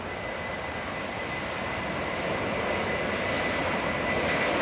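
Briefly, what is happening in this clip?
Airbus A330 twin-engine jet airliner on its take-off roll.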